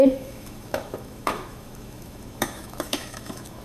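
A metal spoon stirring thick cooked dal in a stainless steel Instant Pot inner pot. It gives a handful of short, sharp clinks of spoon against the pot, spread a second or so apart, with soft stirring in between.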